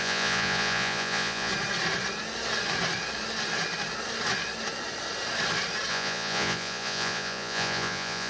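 Countertop electric blender running steadily, its motor at a constant pitch, puréeing red chillies, shallots, garlic and ginger with water into a spice paste.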